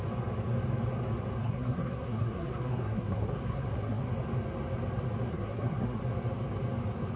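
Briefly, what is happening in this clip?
Gas furnace lighting.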